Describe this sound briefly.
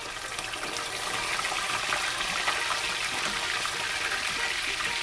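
Tilapia pieces frying in hot oil in a stainless steel skillet.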